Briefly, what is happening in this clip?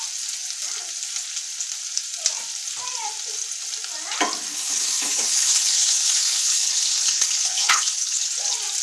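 Sliced onions and green chillies sizzling in hot oil in a non-stick karahi, a steady high hiss. A few sharp clicks and scrapes of a wooden spatula stirring against the pan break through it.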